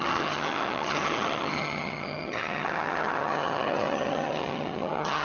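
Badminton rally: racket strikes on the shuttlecock and players' footwork on the court, with voices in the hall.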